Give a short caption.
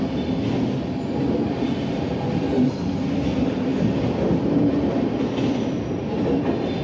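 SBB passenger coaches rolling past on the track, a steady rumble of wheels on rail with a few brief high squeals from the wheels.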